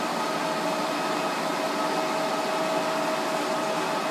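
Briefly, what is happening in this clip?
A freshly overhauled bielomatik automatic exercise-book production line test-running empty, without paper: a steady, dense mechanical running noise with a few held hum tones.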